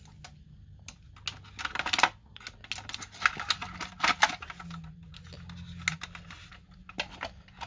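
Irregular clicks, taps and rattles of a hard-plastic 1:32 RC toy tank being turned over and handled as its battery pack is pressed into the hull, coming in quick bunches with the sharpest knocks about two seconds and four seconds in.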